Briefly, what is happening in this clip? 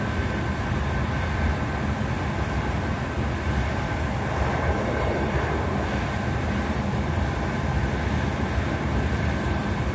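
Passenger train running at speed, heard from inside the carriage: a steady low rumble of wheels on the track with a faint steady whine above it.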